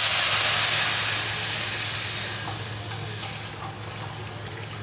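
Cold milk poured into a hot kadhai of ghee-roasted vermicelli, sizzling as it hits the pan. The sizzle is loudest at first and fades over about four seconds to a softer, steady hiss.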